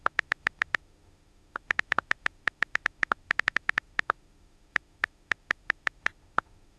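iPhone on-screen keyboard key clicks as a sentence is typed: about forty short, crisp clicks in quick runs, some a little lower in pitch than the rest. There are brief pauses about a second in and about four seconds in, and the clicks thin out toward the end.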